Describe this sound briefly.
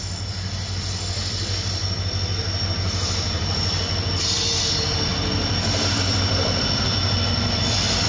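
Indian Railways diesel locomotive hauling a train slowly past on a curved track. Its low engine drone grows louder as it comes near.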